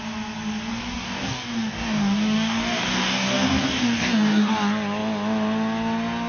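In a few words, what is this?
car engine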